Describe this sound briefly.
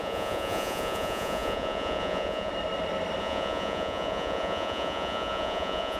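A Freightliner Class 66 diesel locomotive running past with a freight train, rumbling steadily.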